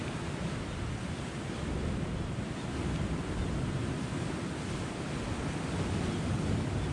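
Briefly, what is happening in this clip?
Sea surf washing against a rocky shore, a steady rush with wind buffeting the microphone.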